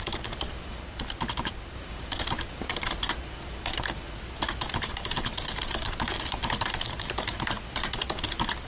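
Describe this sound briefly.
Typing on a computer keyboard: quick runs of key clicks with short pauses between them, over a faint steady low hum.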